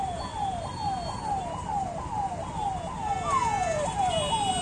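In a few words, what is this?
siren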